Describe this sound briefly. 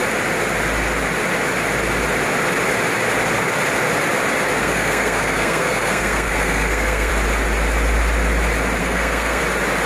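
Heavy rain pouring steadily onto wet pavement and standing water.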